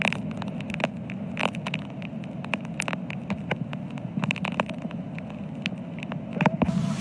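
Road noise inside a moving car on a wet road: a steady low rumble with scattered sharp crackles and clicks. A louder hiss comes in near the end.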